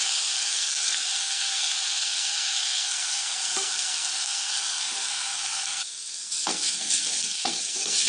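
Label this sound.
frying food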